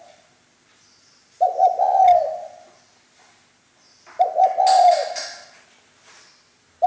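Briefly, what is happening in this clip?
Female spotted dove cooing.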